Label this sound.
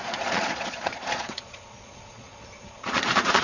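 rattle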